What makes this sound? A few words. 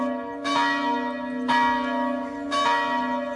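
church bell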